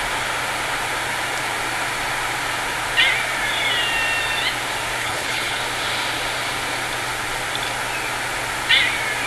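Eastern gray squirrel giving its mournful cry three times, each a drawn-out, slightly falling whine of about a second and a half, some four to five seconds apart, faint over a steady background hiss. It is a cry heard from squirrels trapped with an owl or hawk nearby.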